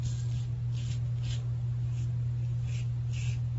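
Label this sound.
safety razor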